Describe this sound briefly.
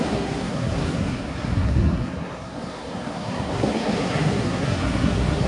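Big sea waves breaking and washing onto the shore.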